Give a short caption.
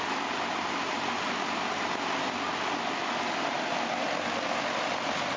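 1960s Galaxy box fan running on high speed, its metal blades pushing a steady rush of air.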